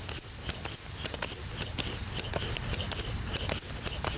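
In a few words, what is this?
air pump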